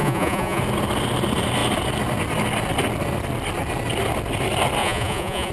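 Steady engine and road noise of a moving car, heard from inside the cabin, with no distinct impact.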